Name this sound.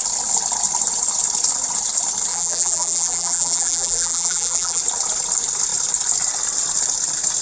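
water tap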